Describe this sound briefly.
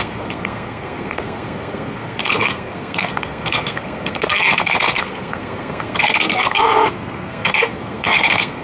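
Domestic cat meowing repeatedly.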